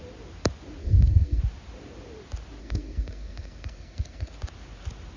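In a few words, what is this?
thump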